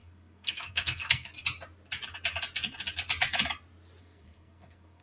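Typing on a computer keyboard: a quick run of keystrokes with a brief pause in the middle, stopping about four seconds in.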